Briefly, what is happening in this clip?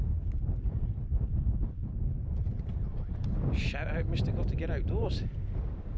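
Wind buffeting the microphone in a steady low rumble.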